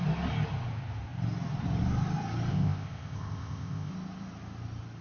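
Low engine rumble of a passing motor vehicle, fading gradually.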